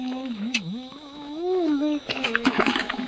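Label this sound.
human voice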